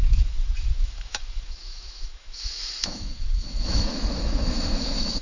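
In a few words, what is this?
camp stove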